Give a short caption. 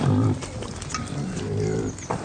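Domestic pig grunting, a run of short low grunts with scattered clicks between them.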